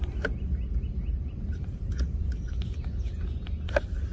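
Plastic handling clicks as a wiring-harness plug is worked into a keyless-entry receiver module, with a sharp click about four seconds in as it snaps into place, over a steady low rumble. Birds chirp faintly in the background.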